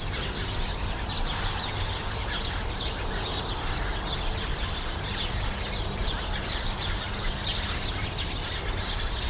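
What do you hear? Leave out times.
Many small birds chirping together in the trees, a dense unbroken chatter of short high notes, over a low rumble of wind or handling noise.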